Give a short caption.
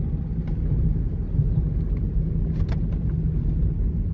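Toyota Camry's cabin on a gravel road: steady low road and tyre rumble with a few short clicks, carrying the drone of a wheel bearing that the driver thinks needs replacing.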